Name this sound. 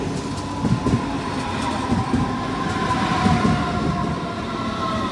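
train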